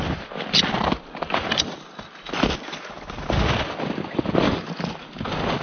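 Footsteps crunching through snow in uneven steps, with saplings and twigs brushing against clothing.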